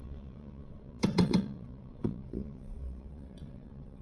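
A spoon knocking against a bowl: a quick run of three or four knocks about a second in, then two single knocks a little later.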